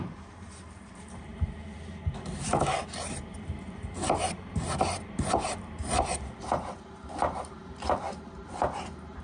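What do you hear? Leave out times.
Chef's knife chopping vegetables on a wooden cutting board.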